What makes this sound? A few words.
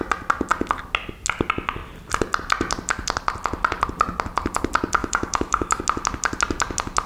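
mouth clicks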